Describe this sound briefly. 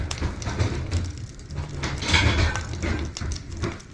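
Rummaging through kitchen drawers and cupboards for hand-mixer beaters: irregular clatter and knocks of utensils.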